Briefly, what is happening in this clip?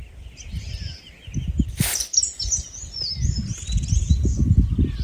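Many small birds chirping and calling over heavy low rumbling handling noise.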